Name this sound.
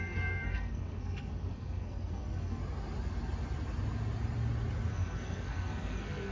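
crossing bell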